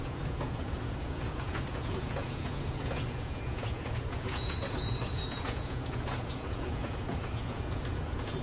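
Small birds chirping in short, high notes over a steady low rumble, with scattered drops ticking; one sharper tick comes late on.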